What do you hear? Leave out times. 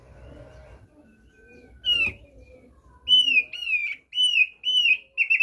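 Thick-billed white-eye (opior paruh tebal) singing.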